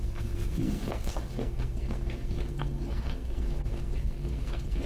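A person chewing a bite of fresh, unfried Vietnamese spring roll (rice-paper wrapper, shrimp, basil and rice noodles), heard close up as soft, scattered wet mouth clicks.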